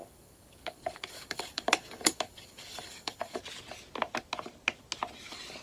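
Light, irregular clicks and taps of a wooden stirring stick scraping the last black acrylic paint out of a plastic cup, with a faint crinkle of plastic.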